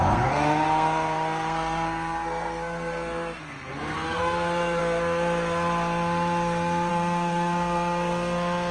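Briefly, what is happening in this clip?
Small two-stroke brush-cutter-type engine of a walk-behind field trenching machine.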